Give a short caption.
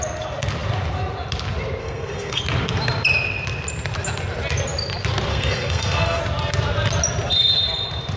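Basketball bouncing on a wooden gym floor during play, with players' voices calling out in a large echoing hall.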